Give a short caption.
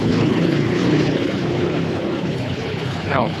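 City street traffic.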